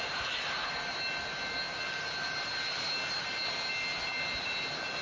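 Union Pacific 844, an oil-burning 4-8-4 steam locomotive, standing with its fire and steam running: a steady rushing hiss with a few thin, high whining tones held over it.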